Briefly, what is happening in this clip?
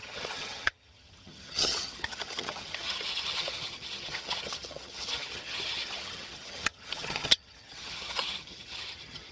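Rustling and handling noise on a body-worn camera as the officer moves about the patrol car, with indistinct voices in the background and a few sharp knocks.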